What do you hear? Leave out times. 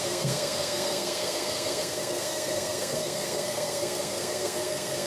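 Dental suction running steadily.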